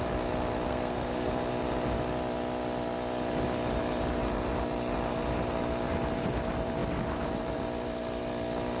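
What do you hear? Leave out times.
Small 49cc single-cylinder four-stroke engine of a motorized bicycle running steadily at an unchanging pitch, with a rough low rumble of wind and road noise underneath.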